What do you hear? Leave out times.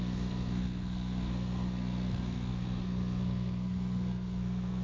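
Single-engine Cessna's piston engine and propeller running steadily in flight, heard from inside the cabin as an even, loud drone with a strong low hum.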